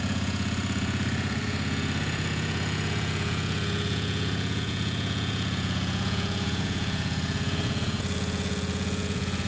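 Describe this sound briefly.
Briggs & Stratton 18 hp Vanguard V-twin engine running steadily and smoothly with a less restrictive STENS air filter fitted. It no longer runs rich as it did with the more restrictive OEM filter.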